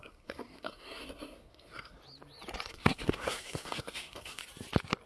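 Footsteps crunching and scraping on loose stones and gravel, with dry grass and brush rustling against the walkers. The sharp crunches come irregularly and are loudest about two and a half to four and a half seconds in.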